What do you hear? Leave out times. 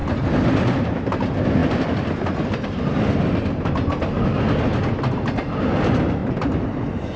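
Double-stack intermodal freight train passing close by: a steady rumble and clatter of steel wheels over the rails.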